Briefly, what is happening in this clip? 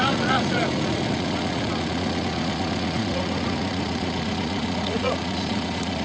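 Steady low engine hum, like a motor vehicle idling close to the microphone, with distant shouting voices scattered over it.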